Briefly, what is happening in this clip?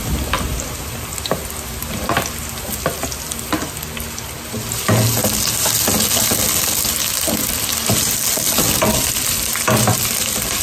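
Sliced onions and chopped garlic sizzling in hot cooking oil in a stainless steel pot, stirred with a wooden spoon that knocks against the pot now and then.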